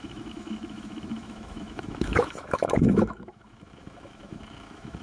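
Underwater recording: a faint steady crackle with a low hum, then a loud rush of bubbling, sloshing water at the camera about two seconds in, lasting about a second before it goes quieter.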